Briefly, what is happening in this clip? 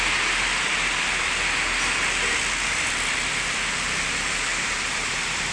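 High-deck coach bus moving slowly past at close range, its engine running low under a steady, loud hiss.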